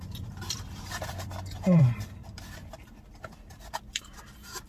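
Takeout food packaging being handled, with light crinkling and scratching, and one short falling "mmm" from a man eating about two seconds in. A steady low hum underneath stops about three seconds in.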